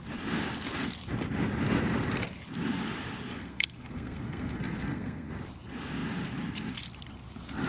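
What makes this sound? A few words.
breathing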